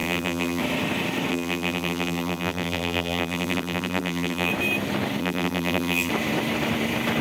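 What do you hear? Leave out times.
Benelli TNT 899's three-cylinder engine running under way, its pitch climbing and dropping back several times as the bike speeds up and slows. A few short high beeps sound briefly in the traffic.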